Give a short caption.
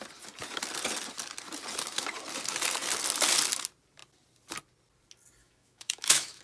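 A cardboard LEGO box being opened by hand: a long rustling tear of the cardboard that builds up and stops suddenly.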